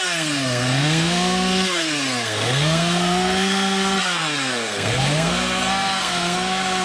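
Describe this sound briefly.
Stihl MS250 two-stroke gas chainsaw cutting wood.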